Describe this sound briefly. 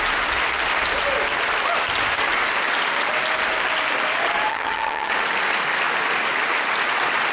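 Audience applauding steadily after a concert, with a few voices calling out over the clapping, their pitch rising briefly a few times.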